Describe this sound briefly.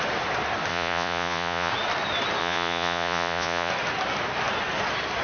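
Steady noise of a large ballpark crowd: chatter, scattered calls and clapping.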